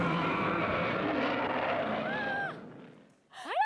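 A monster's cry, the deep, rasping roar of the kaiju Merlyger, played back over the event's sound system. It fades out about three seconds in, just after a short high held tone. Near the end a woman gives a short rising exclamation.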